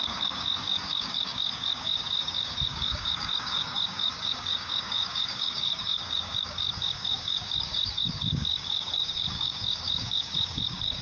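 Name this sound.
cricket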